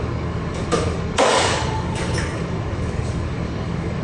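Clanking of a rigid metal sterilization container's lid and filter plate being handled: a light click, then one sharp metallic knock about one and a half seconds in that rings briefly, and a smaller click a second later.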